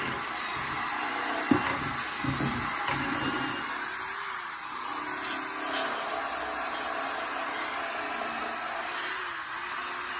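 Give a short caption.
Electric drill spinning a wire brush against the steel underside of a 1965 Dodge Coronet, scrubbing off rust and grime with a steady whirring hiss. A few sharp knocks break through.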